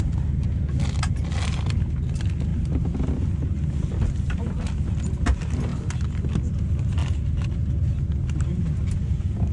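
Steady low rumble inside a parked Boeing 737's cabin, with scattered clicks and knocks.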